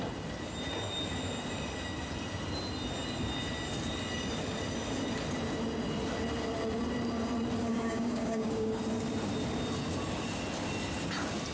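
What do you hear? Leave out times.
Freight train of autorack cars rolling steadily past, with the continuous noise of wheels on rail and steady high-pitched wheel squeal.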